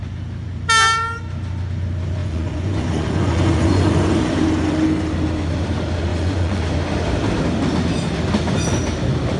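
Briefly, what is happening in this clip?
Freight train hauled by a D19E diesel-electric locomotive passing a level crossing.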